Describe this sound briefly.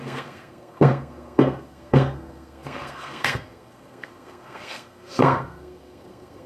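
Spiral-bound sketchbook knocking and bumping against a tabletop as it is tilted and moved about, about nine sharp knocks at uneven intervals.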